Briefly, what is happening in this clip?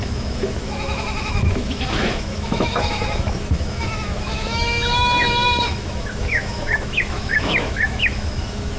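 Livestock bleating several times.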